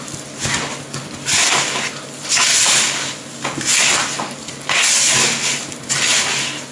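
Hand squeezing and rubbing soft butter with icing sugar and lemon zest in a plastic bowl: squishy, rustling strokes about once a second, over a faint steady hum.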